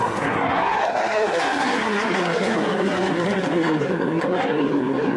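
F/A-18 Hornet jet making a fast pass, its loud engine roar carrying a whine that drops steeply in pitch a second or so in as the jet goes by, then continuing as a steady roar while it climbs away.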